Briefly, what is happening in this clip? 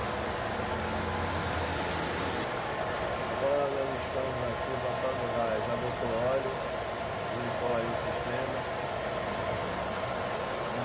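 The 1980 Ford Landau's V8 engine idling steadily with the air conditioning switched on, a constant mechanical hum.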